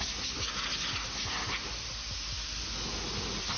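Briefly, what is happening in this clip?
Compressed air hissing from a hand-held blow gun on an air hose as it blows sanding dust off a filled body panel before painting; one long, unbroken hiss.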